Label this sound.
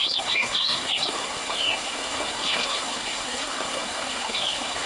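snow bunting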